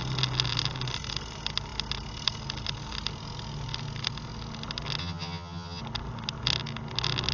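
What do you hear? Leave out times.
ATV engine running at low trail speed.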